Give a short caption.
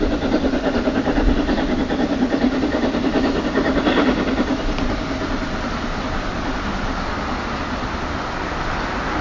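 Narrow-gauge steam locomotive 99 4011 working its train, with steady exhaust beats from its chimney.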